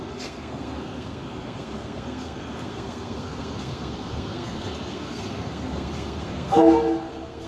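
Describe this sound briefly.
Abu Qir suburban passenger train running along the line with a steady rumble.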